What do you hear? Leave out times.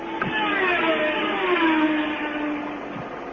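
Formula One racing engines passing a trackside microphone at speed.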